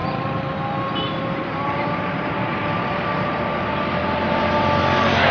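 A motor vehicle's engine running with a steady note that climbs slowly in pitch. A louder rush of road noise comes as it passes close near the end.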